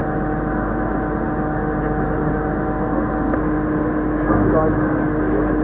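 A steady engine hum with constant tones, under faint murmuring voices.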